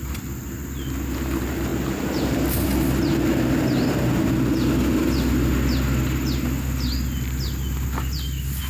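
A passing vehicle, swelling to its loudest about halfway through and fading away, over a steady high insect drone. A bird repeats short falling calls about twice a second.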